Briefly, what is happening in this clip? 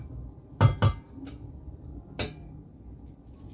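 Metal cookware clattering on a gas stove: a spoon scraping and knocking in a frying pan, with pot lids and a kettle clanking, in scattered knocks and scrapes.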